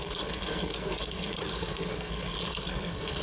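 Steady wind rumble on the microphone of a camera mounted on a tandem mountain bike riding a dirt forest trail, mixed with tyre noise on the dirt and gravel.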